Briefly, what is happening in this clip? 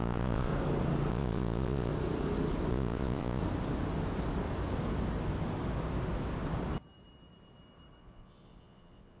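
Steady road traffic noise of a busy city street, heard from the sidewalk.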